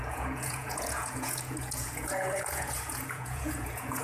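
Water spraying from a handheld salon shower head onto hair and splashing into a backwash basin as shampoo is rinsed out, with many small splashes.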